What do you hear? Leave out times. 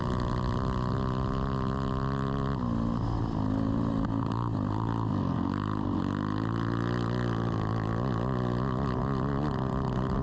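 Grass kart engine running at racing speed, its revs rising and falling continually as it works around the track.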